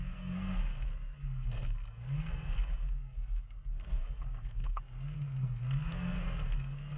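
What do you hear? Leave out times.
Off-road 4x4's engine being revved up and down repeatedly as it works over rough ground, with sharp knocks and clatter from the body and suspension now and then.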